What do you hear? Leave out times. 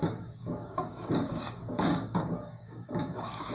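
Aluminium pudding pan knocking and scraping on the gas stove's metal grate as it is tilted and turned to coat it with hot caramel: irregular clicks and knocks.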